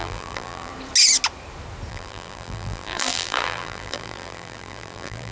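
An FAC-rated air rifle firing: one sharp crack about three seconds in, followed by a few lighter clicks. Earlier, about a second in, a brief loud hissing burst.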